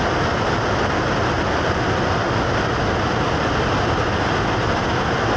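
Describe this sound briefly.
Muddy high water pouring over a low concrete dam into whitewater, a steady rushing of water.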